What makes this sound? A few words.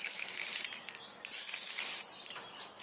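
aerosol spray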